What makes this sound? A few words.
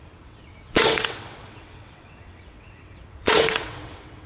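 air rifle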